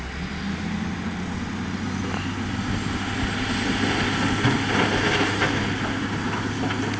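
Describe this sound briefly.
Heavy diesel engine of earthmoving machinery running hard at a steady pitch.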